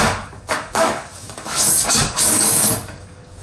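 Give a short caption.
Handsaw sawing through a rigid Kingspan foam insulation board in quick rasping strokes.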